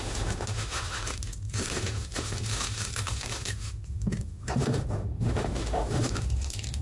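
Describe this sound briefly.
Bubble wrap and plastic packaging crinkling and crackling as they are handled and pulled off a new camera body.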